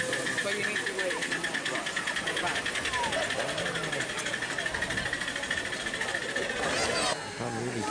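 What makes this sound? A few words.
steam locomotive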